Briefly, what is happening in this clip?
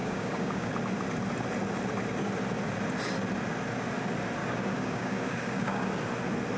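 Steady low hum and hiss throughout.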